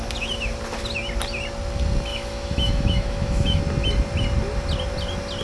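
Small birds chirping, short high calls repeated every half second or so. Under them sit a steady low hum and a low rumble that swells in the middle.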